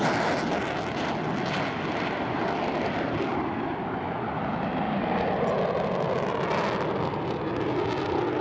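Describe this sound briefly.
USAF F-15 Eagle twin-engine fighter jet running on afterburner as it passes.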